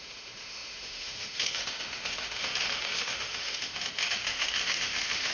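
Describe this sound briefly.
HO scale Metrolink model train running along the track with a fast clicking rattle. It grows louder as it comes close.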